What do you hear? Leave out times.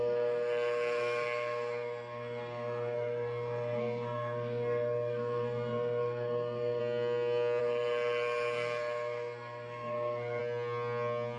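Federal Signal Thunderbolt 1000AT rotating siren with a 4/5 port chopper sounding a steady alert tone, a held chord at constant pitch.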